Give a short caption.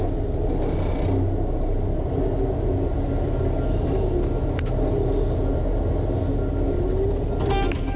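A truck engine runs with a steady low rumble.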